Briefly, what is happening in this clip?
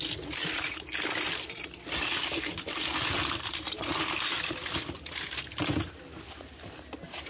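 Hands rummaging through a cardboard box full of small plastic toys and toy cars, the pieces clattering and rattling against each other in irregular bursts.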